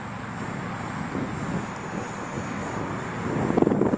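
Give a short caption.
Thin, high whine of a Parkzone UM P-51D's small electric motor and propeller, wavering up and down in pitch as the plane flies around. Wind rumbling on the microphone in gusts is the louder sound.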